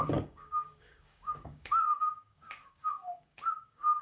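A person whistling a tune in short notes that slide up at the start, with sharp finger snaps about once a second keeping time.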